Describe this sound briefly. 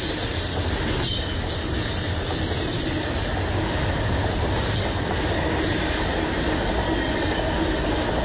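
Double-stack intermodal freight train's well cars rolling past close by: a steady, loud rumble of steel wheels on rail.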